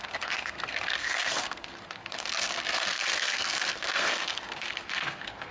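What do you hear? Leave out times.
Thin plastic wrappers on long corn wafer-roll cookies crinkling and tearing as they are peeled off by hand, in irregular bursts with short pauses between.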